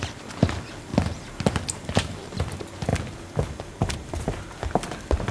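A steady series of hard knocks in a clip-clop rhythm, about two a second.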